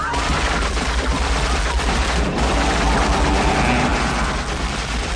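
Sustained heavy gunfire: many shots fired in rapid succession, forming a dense barrage.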